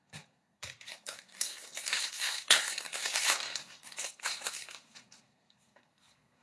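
Trading-card packaging crinkling and rustling in irregular bursts as cards are handled, for about four and a half seconds from about a second in.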